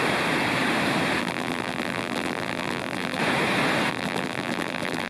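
Small stream cascading down a rocky woodland gully in a series of little falls: a steady rush of water. It cuts off abruptly near the end.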